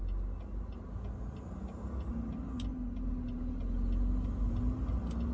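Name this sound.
truck horn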